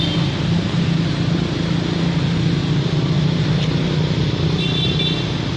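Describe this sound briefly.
A steady low rumble like a running engine.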